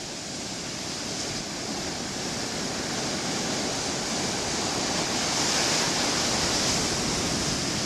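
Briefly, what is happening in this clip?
Ocean surf washing up a sandy beach.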